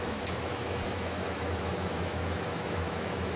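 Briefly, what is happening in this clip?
Steady room tone.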